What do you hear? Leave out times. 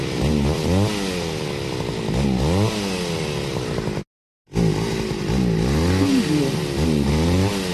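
Chainsaw engine revved again and again.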